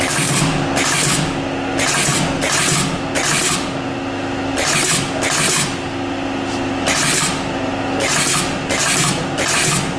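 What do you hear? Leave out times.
Wire side lasting machine cycling about twenty times at an uneven pace, each stroke a short noisy burst as it pulls the shoe upper over the side of the last and fastens it with wire, over a steady machine hum.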